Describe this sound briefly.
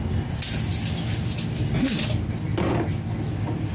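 Metal parts being handled on a workbench: a few sharp clanks and clicks.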